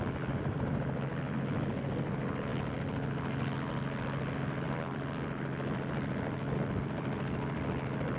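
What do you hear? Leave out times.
Twin rear-engined business jet taking off at full power. A loud continuous roar.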